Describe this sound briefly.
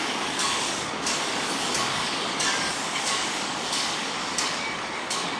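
Container freight train wagons rolling past on the rails.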